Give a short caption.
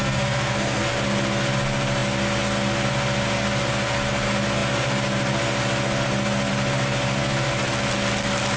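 Steady low electrical or machine hum with several fixed tones over a hiss.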